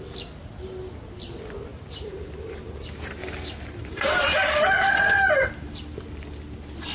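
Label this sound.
rooster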